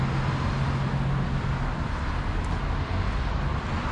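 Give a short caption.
Steady city street traffic: motor vehicles running and passing.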